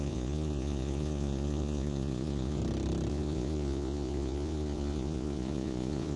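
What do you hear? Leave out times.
Small engine of a motorized bangka (outrigger boat) running steadily under way.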